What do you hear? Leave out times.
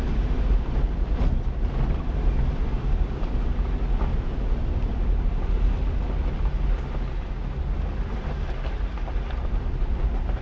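A Jeep driving on a dirt and gravel road, heard from a camera on its hood: a steady low rumble of engine, tyres and wind on the microphone, with scattered light clicks.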